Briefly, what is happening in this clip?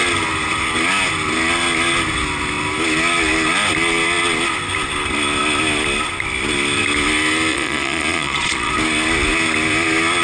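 Dirt bike engine running while riding, its revs rising and falling again and again through throttle changes and gear shifts.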